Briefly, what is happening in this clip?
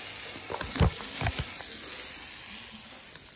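Water spraying from a garden hose's pistol spray nozzle onto a kennel run, a steady hiss that swells and eases.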